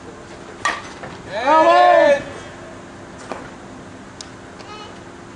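A sharp crack, then about half a second later a loud, drawn-out shout from a person, its pitch rising and falling, lasting just under a second; a few faint clicks follow.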